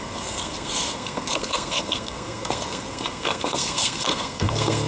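Sharp clicks and light plastic rattles from hands unfastening the clips on a BMW E46's plastic air-filter housing. A low steady hum starts near the end.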